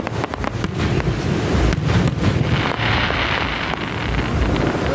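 Aerial fireworks bursting: a rapid cluster of bangs and crackles in the first second or so, then scattered pops, with a hissing rush about three seconds in, over a steady low rumble.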